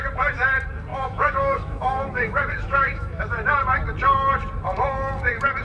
Unit 3 Within Snetterton Circuit, W Harling Rd, Norwich, United Kingdom - British Superbikes 2000 ... superbikes ...
British Superbikes ... 2000 ... race two ... Snetterton ... one point stereo mic to minidisk ... time approx ...